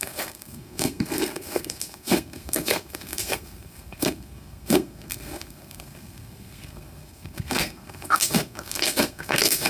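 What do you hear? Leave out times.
Fluffy slime being stretched, pulled and pressed by hand, giving sharp sticky pops and crackles as trapped air bursts. The pops come in irregular clusters, with a couple of short quiet pauses.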